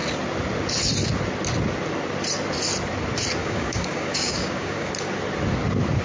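Handling noise: fingers rubbing and scraping close to the phone's microphone while turning a modelling-clay figure. There are about eight short scratchy scrapes over a steady faint hiss, with a low bump about a second in and another near the end.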